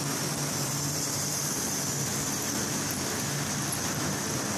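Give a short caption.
Model trains running on a layout's track: a steady rolling, whirring noise of wheels on rail, with a low electric-motor hum that comes and goes underneath.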